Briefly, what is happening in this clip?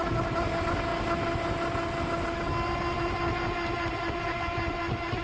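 AquaCraft MiniMono RC boat's electric motor running at a steady high-pitched whine, heard close up from the cowling, with water rushing and splashing against the hull.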